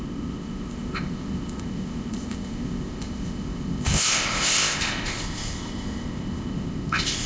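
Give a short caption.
Wire birdcage clinking.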